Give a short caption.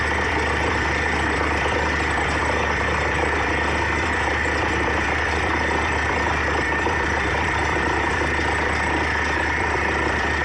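Borewell drilling rig running steadily while drilling: a loud, constant machine noise with a steady high tone in it and a low hum beneath.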